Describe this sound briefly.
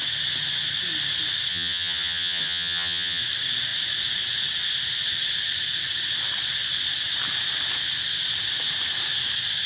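Steady chorus of insects, a continuous high-pitched drone that holds level without a break.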